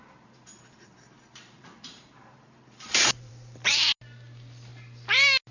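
Domestic cats meowing. A little past halfway come two short, very loud, harsh yowls from a kitten with its mouth wide open, then near the end a longer meow that rises and falls. Before that there are only faint light clicks.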